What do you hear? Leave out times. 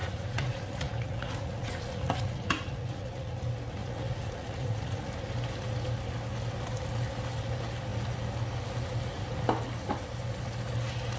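Minced chicken and chorizo tomato sauce sizzling and simmering in a stainless steel pan, stirred with a slotted spoon that taps the pan a few times. A steady low hum runs underneath.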